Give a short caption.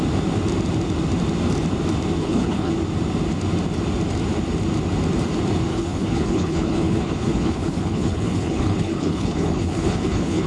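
Steady cabin roar of a Boeing 747-400 on final approach, engine and airflow noise heard from a window seat beside the wing with the flaps extended. The noise holds level, heaviest in the low range.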